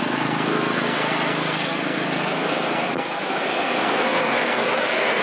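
An engine running steadily in the background, swelling louder towards the end, with one sharp click about three seconds in. The sound cuts off suddenly just before the end.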